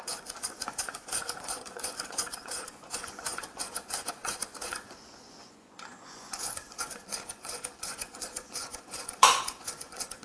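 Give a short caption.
Socket ratchet clicking rapidly in runs as the lawn mower's muffler bolts are tightened, with short pauses between runs.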